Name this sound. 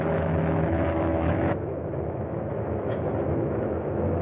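aircraft engine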